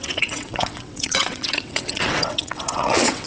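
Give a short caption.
Close-miked slurping of spicy ramen noodles.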